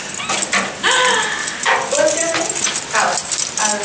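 Voices talking briefly in a room, with a rapid run of sharp clicks and knocks about three seconds in.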